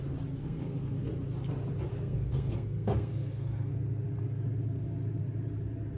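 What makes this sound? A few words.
elevator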